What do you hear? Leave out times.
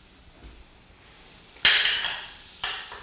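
Butter sizzling in a hot stainless-steel sauté pan over medium heat as it melts.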